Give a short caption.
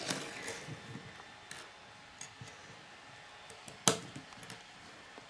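Small plastic K'nex pieces handled on a wooden tabletop: faint rustling and scattered light clicks.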